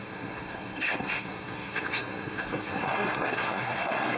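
Swimming-pool water splashing and sloshing as a small child paddles in inflatable armbands, with a couple of short high squeaks about a second in.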